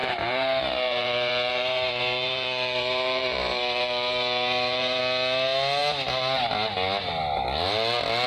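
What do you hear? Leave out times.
Two-stroke chainsaw running hard while cutting a large log, its engine pitch sagging and picking up again over and over as it bogs under load.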